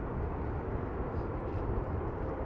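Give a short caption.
Jet engine noise from an Airbus A380-841 (Rolls-Royce Trent 970 engines) rolling along the runway after landing: a steady low rumble with a faint tone that slowly falls.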